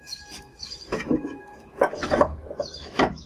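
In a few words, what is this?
screwdriver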